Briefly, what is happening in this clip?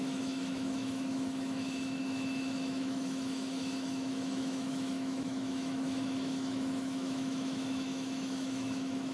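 Steady whir of a forced-air gas forge running, with a constant hum.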